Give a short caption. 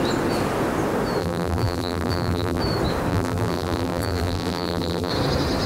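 Outdoor ambience.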